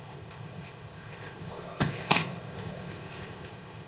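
Steel ladle stirring a thick dal curry in a stainless steel kadai, knocking twice against the pan about two seconds in, the two clinks about a third of a second apart.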